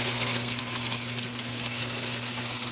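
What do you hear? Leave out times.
Skittles pouring from a plastic jar into a candy vending machine's hopper: a dense, steady rattle of many small hard candies landing, over a steady low hum.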